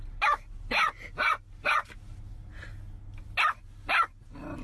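Golden retriever puppy barking: six short, sharp yaps, four in quick succession, then two more after a pause, with a softer sound near the end.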